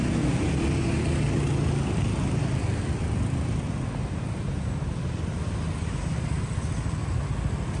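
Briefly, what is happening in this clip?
Road traffic: motor vehicles running past in a steady stream.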